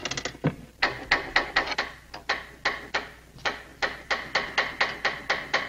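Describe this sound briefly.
Clockwork mechanism ticking.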